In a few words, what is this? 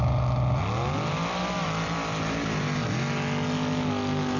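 truck engine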